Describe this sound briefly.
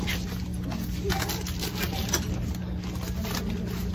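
Shop room tone: a steady low hum with scattered soft clicks and rustling from a handheld phone being moved about.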